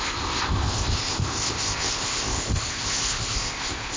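A crumpled tissue rubbed back and forth across a wood-look floor, a steady scrubbing hiss, with a couple of soft low knocks as the hand bumps the floor.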